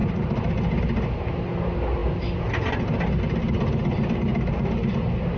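Seibu 10000 series electric train running, heard from the car floor above the line breaker: a steady low rumble of wheels and motors, with a short cluster of clicks about two and a half seconds in.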